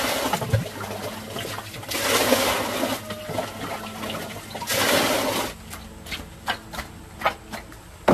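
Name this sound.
water pouring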